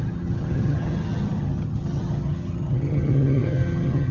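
ATV engine running under throttle as the quad pulls across the mud, its pitch rising about two and a half seconds in as it revs up.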